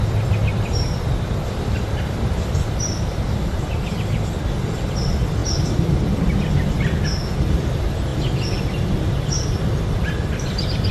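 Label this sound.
bird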